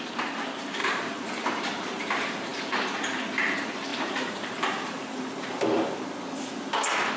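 Stop bath sloshing inside a hand-held film developing tank under constant agitation, a soft swish about every two-thirds of a second. A sharp knock about five and a half seconds in and a louder swish a second later.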